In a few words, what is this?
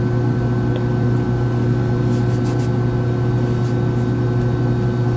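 electrical hum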